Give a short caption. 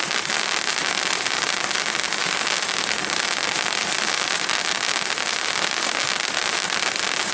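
Handheld pistol-shaped novelty firework fountain spraying a steady, hissing jet of silver sparks, with a fine crackling throughout.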